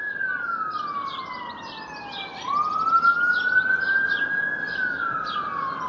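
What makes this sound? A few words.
siren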